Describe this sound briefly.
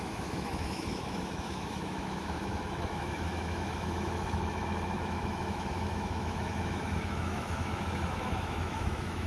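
Diesel engine of a Fuso boom truck running steadily while it powers the truck's crane to hoist a load.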